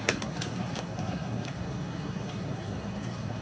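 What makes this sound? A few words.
spatula stirring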